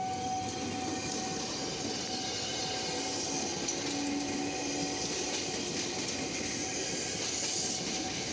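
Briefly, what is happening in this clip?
Tokyo Metro 6000 series electric commuter train passing at close range: a steady rumble of wheels on rail with clattering over the joints.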